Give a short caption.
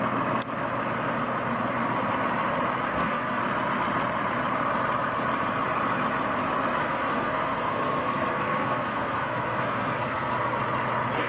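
Peterbilt semi truck's diesel engine idling steadily, a constant low drone.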